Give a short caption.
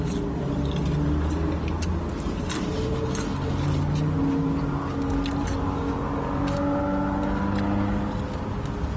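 Paper fast-food fry bag crinkling and fries being chewed, with small sharp clicks scattered through. Underneath is a steady low hum inside the car.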